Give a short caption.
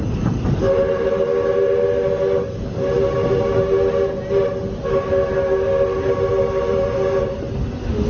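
Steam locomotive's chime whistle blowing three long blasts back to back, each a steady chord of several notes, over the rumble and clickety-clack of the train running on the rails.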